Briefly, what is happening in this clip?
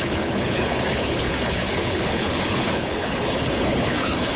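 Freight train cars rolling past, a steady loud rumble with the wheels clicking over the rails.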